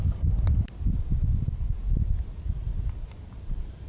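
Wind buffeting an outdoor camera microphone: irregular low rumbling thumps that ease off after about three seconds.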